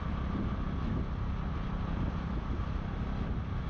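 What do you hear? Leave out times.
Motorbike engine running at a steady speed during a ride, a low, even drone.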